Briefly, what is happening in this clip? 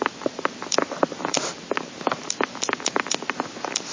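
Stylus tip tapping and scratching on an iPad's glass screen during handwriting.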